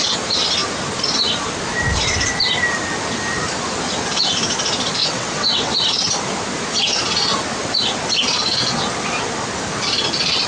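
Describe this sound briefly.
Songbirds chirping.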